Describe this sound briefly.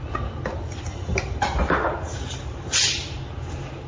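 Handling noises at a wooden workbench.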